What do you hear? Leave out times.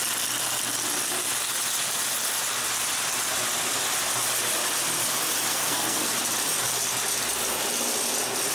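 Prewar Lionel tinplate trains running on three-rail track: a steady mechanical rattle of wheels and geared motors, over a constant low hum.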